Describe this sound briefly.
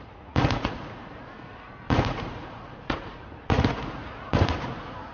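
Aerial firework shells bursting: about ten sharp bangs at irregular intervals, some in quick pairs, each trailing off in a short echo.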